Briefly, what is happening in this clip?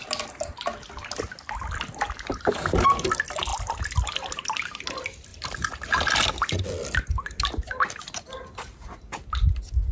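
Water splashing, sloshing and dripping as toy cars are dropped into it and moved through it, with scattered small clicks.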